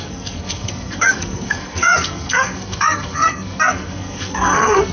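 Bulldog puppy yipping: a run of about seven short, high-pitched yaps over a few seconds, then a longer, rougher call that drops in pitch near the end.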